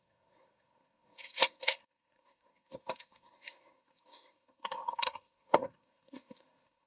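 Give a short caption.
Metal handling sounds while a steel tape measure is laid along a ball screw with its ball nut.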